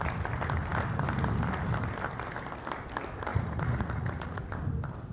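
Audience applauding, thinning out and fading near the end.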